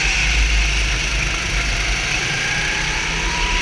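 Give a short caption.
Racing kart engine heard from onboard at full race pace, its revs rising and falling over and over as it brakes and accelerates, over a heavy low rumble.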